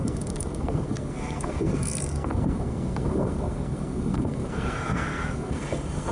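Small knocks and clicks from a spinning reel being wound and a rod handled in a kayak, over water lapping at the hull and a steady low hum. The loudest knocks come about two seconds in, and a short higher-pitched tone sounds about five seconds in.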